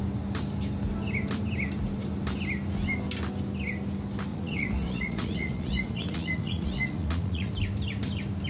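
Small bird chirping: a run of short, quick, falling chirps that come faster in the middle, over a steady low hum.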